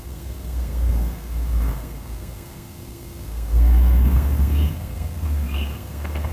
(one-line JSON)
{"title": "Hercules St, Dulwich Hill NSW, Australia - Skateboard Park", "date": "2017-09-22 13:15:00", "description": "Skateboarders, cars passing & a plane", "latitude": "-33.91", "longitude": "151.14", "altitude": "16", "timezone": "Australia/Sydney"}